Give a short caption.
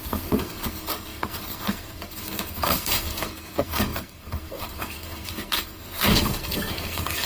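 Cardboard carton of an air cooler being torn and cut open by hand: irregular ripping, crackling and scraping of the cardboard.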